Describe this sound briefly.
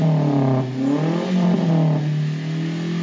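Daihatsu Gran Max pickup engine revved through a racing muffler held over the tailpipe.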